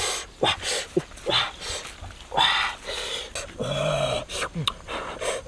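Puppies eating fish from a woven basket: irregular chewing and smacking noises with a few short, pitched cries.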